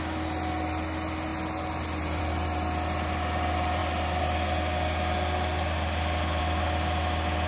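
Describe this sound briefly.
John Deere 317 skid steer engine running steadily under load while its bucket pushes into a brush pile, with branches cracking and snapping.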